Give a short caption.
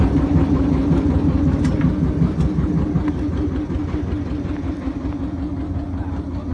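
Boat's motor idling steadily with a low hum, growing gradually fainter.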